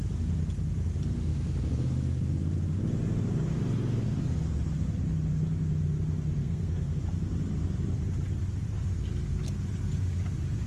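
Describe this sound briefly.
Polaris RZR side-by-side's engine running at low speed while the machine crawls through a shallow creek, its tachometer near 2,850 rpm.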